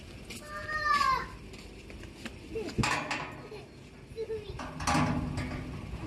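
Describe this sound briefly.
Black metal gate being closed and locked by hand: scattered metallic clicks, knocks and rattles from the lock and the gate's bars.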